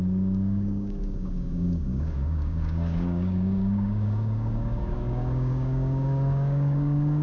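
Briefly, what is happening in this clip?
Straight-piped, big-turbo 2JZ inline-six of a MKIV Toyota Supra driving through the gears.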